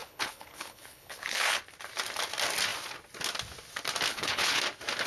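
Crinkling and rustling of USPS Express Mail envelopes as they are handled and pulled open, in a string of uneven bursts.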